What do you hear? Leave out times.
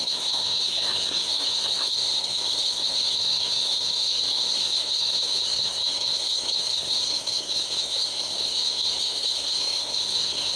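A steady chorus of night insects, a rapid pulsing trill with no break, with a few faint ticks scattered through it.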